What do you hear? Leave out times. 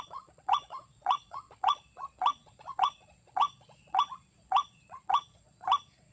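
A rail calling.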